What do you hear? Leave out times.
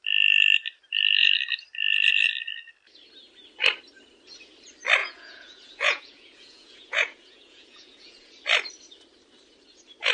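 Common goldeneye calling. First comes a quick series of short, clear two-note calls.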